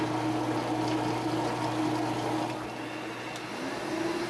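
Flatmaster drum sander switched on, its motor and sanding drum starting abruptly and then running with a steady hum and rushing noise.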